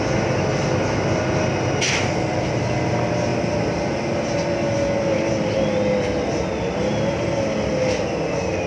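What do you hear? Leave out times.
Daewoo BH115H city bus under way, heard from inside: the diesel engine runs under the loud whine of its Voith automatic gearbox, the whine's pitch slowly rising and falling as the bus changes speed.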